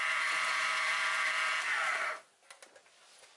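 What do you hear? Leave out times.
Sieg SX2P mini-mill spindle starting up and running with a steady high whine while a 9 mm end mill takes a light trial cut into a metal block.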